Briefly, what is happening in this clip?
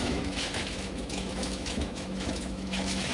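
Plastic bags and packaging rustling and crinkling as items are unwrapped and handled, with irregular crackles and small knocks throughout. A steady low hum runs underneath.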